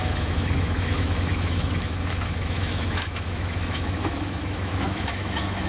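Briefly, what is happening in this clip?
Motorised backpack blower's small engine running, its pitch wavering as the nozzle blows debris off the road edge.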